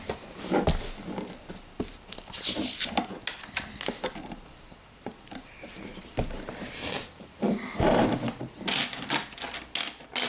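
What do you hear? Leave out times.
Plastic LEGO bricks clicking and clattering as pieces are picked from a loose pile and pressed onto a base plate, in irregular clusters of small clicks.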